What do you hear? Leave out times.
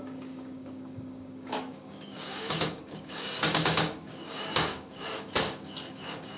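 Cordless drill/driver running in several short bursts, driving screws that fix a stacking-kit bracket to the dryer. Plastic clicks and knocks from the bracket being handled come between the bursts.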